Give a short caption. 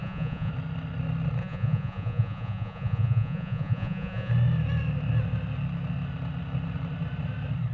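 Yamaha XV535 Virago's V-twin engine running steadily while the motorcycle rides a muddy forest dirt track.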